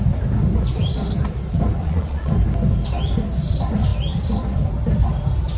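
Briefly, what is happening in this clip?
Riverside ambience: a steady high-pitched insect drone.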